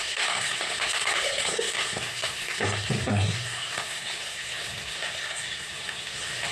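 Chopped onion and fresh curry leaves sizzling in hot oil in a kadai, with sharp crackling pops from the curry leaves. The pops are dense for about four seconds, then thin out into a steadier, softer sizzle.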